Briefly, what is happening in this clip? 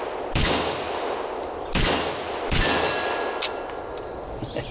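Suppressed AR-style .22 rifle shots, each answered by the ring of a struck steel target.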